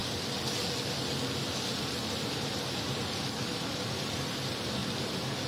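Meat and squid sizzling on a hot flat-top griddle: a steady hiss, with a steady low hum underneath.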